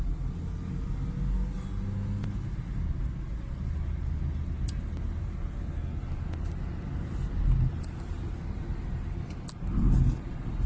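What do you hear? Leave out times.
Steady low rumble of a car driving, heard from inside the cabin.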